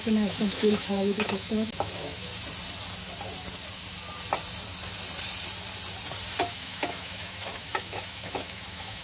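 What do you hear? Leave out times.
Wooden spatula stirring and scraping potato wedges and ridge gourd pieces around a non-stick frying pan, over a steady sizzle of the vegetables dry-frying without oil. The spatula knocks sharply against the pan now and then.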